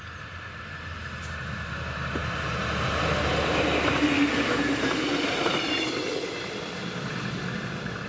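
Deutsche Bahn class 628 diesel multiple unit passing by. The low drone of its diesel engine and the rolling noise of its wheels on the rails swell to a peak about halfway through, with a couple of sharp wheel clacks, then fade as it moves away.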